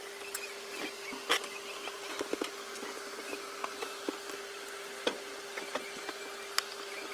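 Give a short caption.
Scattered light clicks and taps from handling a flat ribbon cable and its plastic plug, over a steady faint electrical hum and hiss.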